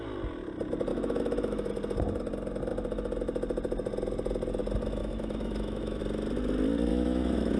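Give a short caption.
Dirt bike engine under way on a rough dirt and gravel road, its pitch rising and falling several times as it revs and shifts, with stones clattering under the tyres.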